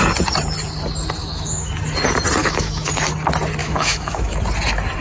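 A large hardback picture book being handled and a page turned: soft paper rustling with scattered light taps and clicks.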